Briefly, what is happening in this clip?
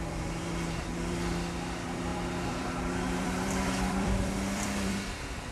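Stage 3 Audi S4's engine and exhaust under hard acceleration on track.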